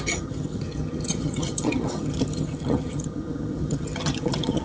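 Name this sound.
jar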